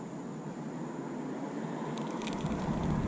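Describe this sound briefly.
A motor vehicle passing by.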